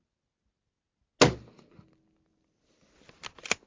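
A single rifle shot from a bolt-action Barrett MRAD in .300 PRC, fitted with a large muzzle brake: one sharp, loud report about one and a half seconds in, with a brief ringing tail. About two seconds later come a few quick metallic clicks as the bolt is worked.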